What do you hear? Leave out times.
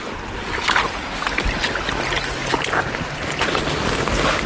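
River water running, with several splashes of water being stirred by hand, typical of a caught rainbow trout being held in the current for release. A few short sharp clicks come in between.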